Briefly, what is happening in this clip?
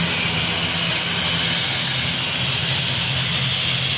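Wings Air ATR 72 turboprop taxiing, its two turboprop engines and propellers running with a steady drone, under the hiss of heavy rain.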